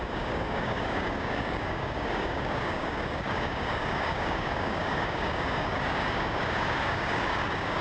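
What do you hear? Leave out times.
Car driving at track speed, heard through a roof-mounted microphone: a loud, steady rushing roar of wind over the microphone, with the car's running noise mixed beneath.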